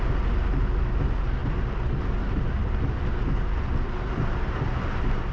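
Strong rain beating on a moving car, heard from inside the cabin along with the car's engine and tyres on the wet road: a steady rushing noise over a deep rumble.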